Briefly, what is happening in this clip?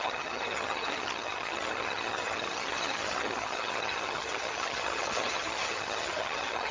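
Steady running-water ambience like a babbling stream: an even, constant rush of water, with a faint steady high tone running above it.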